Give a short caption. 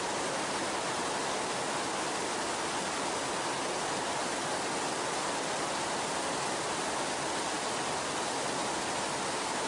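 Heavy rain pouring down steadily in a downpour, a dense, even hiss with no let-up.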